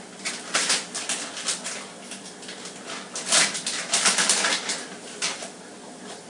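Rummaging through a pantry: packages and other items rustling and knocking as they are moved about on the shelves, in a string of short bursts, loudest about three seconds in.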